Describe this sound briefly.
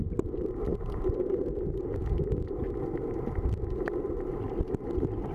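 Underwater sound recorded by a submerged camera: a steady muffled hum and rumble of moving water, with no distinct events.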